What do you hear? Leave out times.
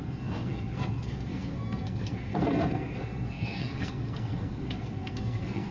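Food frying in oil in a pan on a gas stove.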